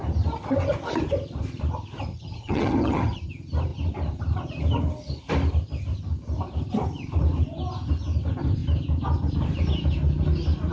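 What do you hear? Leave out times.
Chickens clucking while they peck at scattered feed on bare ground.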